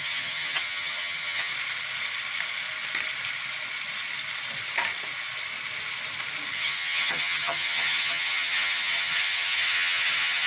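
Chopped small onions and ginger-garlic paste sizzling in hot oil in a pan, with a few sharp clicks here and there. The sizzle grows louder about six and a half seconds in as the mixture is stirred with a spatula.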